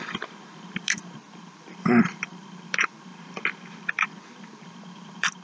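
Close-up chewing of a McDonald's burger: wet lip smacks and sharp mouth clicks every second or so, with one louder, fuller mouth sound about two seconds in.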